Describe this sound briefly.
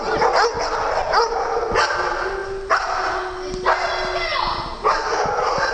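A pack of dogs barking and yipping together in a steady, overlapping din.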